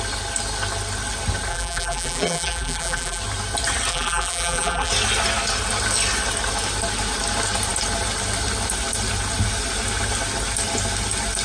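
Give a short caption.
Hot oil sizzling and bubbling in a saucepan as batter-coated mung bean balls deep-fry.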